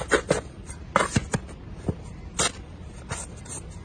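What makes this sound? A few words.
trowel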